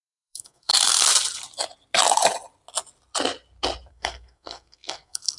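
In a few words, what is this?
cracker chewing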